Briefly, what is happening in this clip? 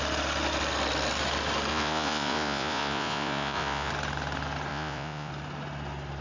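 Cat 279C compact track loader's diesel engine idling.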